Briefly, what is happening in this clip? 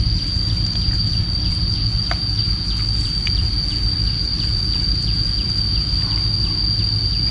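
Insects droning in one steady high note without a break, over a low rumble, with a few faint knocks.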